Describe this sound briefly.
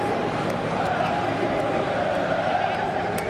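Distant, unintelligible shouts and chatter from soccer players and sideline spectators, over steady outdoor background noise.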